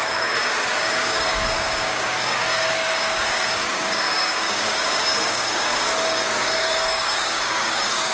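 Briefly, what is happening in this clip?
Kenmore Lift-Up Anti-Tangle upright vacuum running steadily while it is pushed over carpet: a constant rush of airflow with a steady whine on top.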